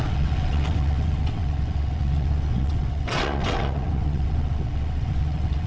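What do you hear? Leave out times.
Ford Super Duty pickup engine idling steadily.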